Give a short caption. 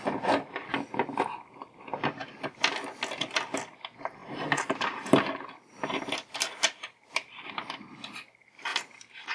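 Small plastic action figures and their accessories clicking and tapping against a tabletop as they are moved and set in place: a run of light, irregular clicks.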